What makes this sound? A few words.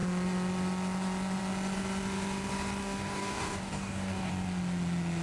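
race car engine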